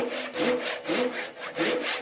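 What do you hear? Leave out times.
Japanese pull saw cutting through a softwood board in a steady, quick rhythm of back-and-forth strokes.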